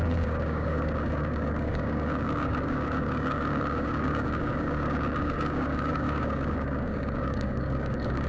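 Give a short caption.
Motorcycle riding along at a steady speed, heard from a camera mounted on the bike: a loud, continuous engine drone with a low rumble.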